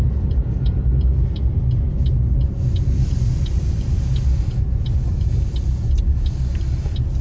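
Inside a car's cabin: a steady low engine and road rumble, with the indicator relay ticking evenly about three times a second, signalling a left turn at a mini roundabout.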